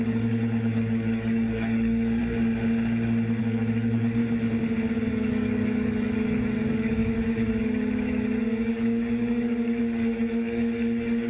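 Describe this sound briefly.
Electric motors and propellers of a radio-controlled aircraft, heard up close from the camera it carries, running in a steady, loud buzzing hum. The pitch holds mostly level, dipping and wavering briefly a few times as the throttle changes.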